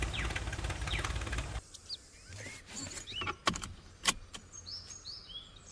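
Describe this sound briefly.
Steady low chugging like a tractor engine running, in two stretches.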